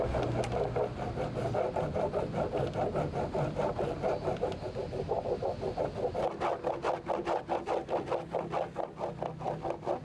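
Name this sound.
surf wax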